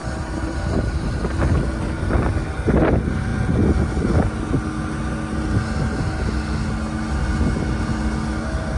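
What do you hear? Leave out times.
Hitachi ZX75US-3 compact excavator's diesel engine running under load as the hydraulics swing and lift the boom and bucket.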